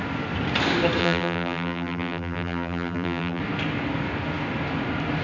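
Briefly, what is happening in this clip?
Underground metro station and train ambience: a steady hum from the waiting train and ventilation, with indistinct passenger voices and a couple of light clicks as people board through the platform doors.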